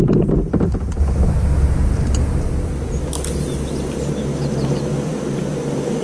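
A few knocks and rustles from fishing gear being handled in the kayak about half a second in, then a low steady rumble with a few faint bird chirps.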